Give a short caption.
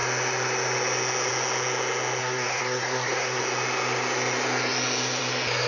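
STIHL backpack mistblower's two-stroke engine running steadily at working speed, with the rush of air from the blower tube as it sprays weedkiller mist.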